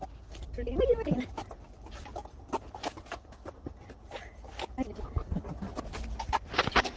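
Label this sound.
plastic cups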